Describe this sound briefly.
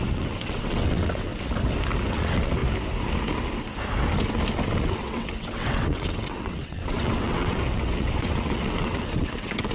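Wind buffeting the microphone of a mountain biker's ride camera at speed, mixed with the bike's tyres rolling over the trail.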